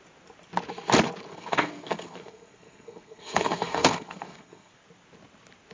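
Handling noise of a camera being moved and repositioned by hand: a few knocks and clatters with rustling, the loudest about a second in and again around four seconds in.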